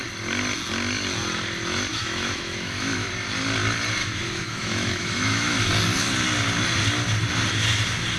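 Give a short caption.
Race quad's engine heard onboard, its pitch rising and falling over and over as the throttle is opened and closed around a dirt motocross track.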